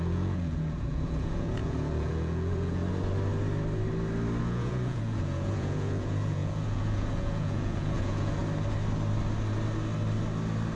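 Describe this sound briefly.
Electric motors and propellers of a 250-size drone buzzing, heard up close from its on-board camera. Several pitches glide up and down together as the motor speeds change.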